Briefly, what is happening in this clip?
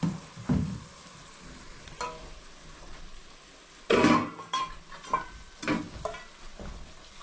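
Food sizzling in a metal cooking pot on a gas stove burner, with a steady hiss, while a ladle stirs and knocks against the pot.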